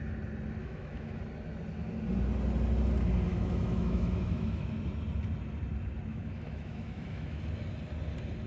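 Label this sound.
car engine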